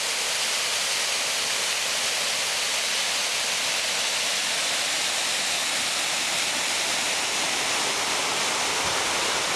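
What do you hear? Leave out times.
The shallow River Leen rushing over a riffle.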